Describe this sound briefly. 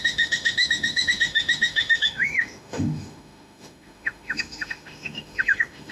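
A bird chirping.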